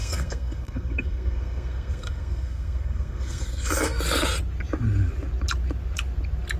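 A person eating udon noodles: one long slurp about three and a half seconds in, with chewing and a few light clicks of utensils against the bowl near the end, over a steady low hum.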